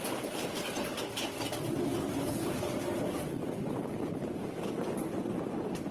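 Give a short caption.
Passenger train coach running at speed, its wheels clattering over the rails and the body rattling.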